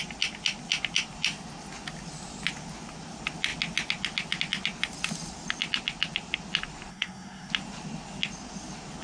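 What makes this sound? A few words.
hands handling lure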